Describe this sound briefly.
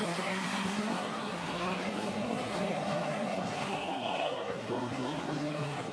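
Several banger-racing cars' engines running and revving together, their pitches repeatedly rising and falling and overlapping.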